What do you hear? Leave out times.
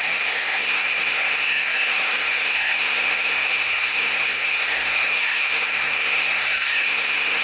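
An electric power tool's motor running with a steady whine.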